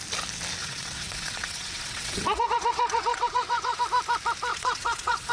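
Crab and prawns sizzling as they are stir-fried in a wok. About two and a half seconds in, a chicken breaks into a rapid run of loud, short calls, about six a second, over the frying.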